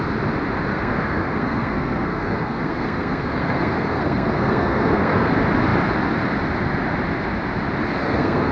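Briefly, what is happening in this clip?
Ocean surf breaking on a sandy beach.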